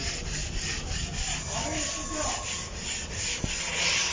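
Quick rhythmic scraping strokes, about four a second, of a spreader working body filler over a bus's body panel, stopping abruptly near the end.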